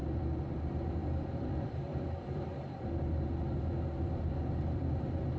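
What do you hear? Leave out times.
Van engine and road noise heard from inside the cab while driving.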